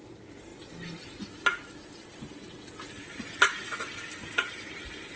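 Raw mutton pieces being dropped by hand into a steel kadai of hot fried masala, over a steady frying hiss, with a few sharp clicks and taps as the pieces land; the loudest comes about halfway through.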